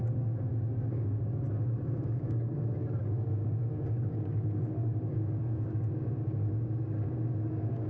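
Car driving along a paved road, heard from inside the cabin: a steady low hum of engine and tyre noise.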